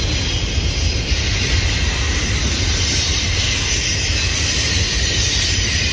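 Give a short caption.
Double-stack intermodal container train rolling past with a steady low rumble.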